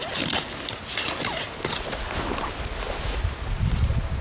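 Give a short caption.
A long-handled garden tool digging into a straw-mulched potato bed: irregular crunches and scrapes as it is pushed through dry mulch and soil. A steady high insect trill runs underneath.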